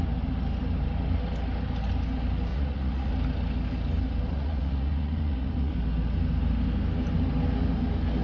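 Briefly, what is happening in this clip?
Air ambulance helicopter running on the ground during start-up and warm-up: a loud, steady low rumble with a constant hum over it.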